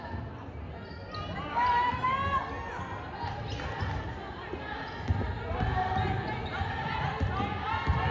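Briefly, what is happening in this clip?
Basketball dribbled on a gymnasium's hardwood floor during live play, amid players' and spectators' voices calling out, with the hall's echo.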